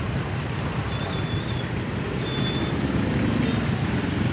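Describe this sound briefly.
Motorcycle engine running at low speed with road noise, riding through a heavy traffic jam among idling trucks.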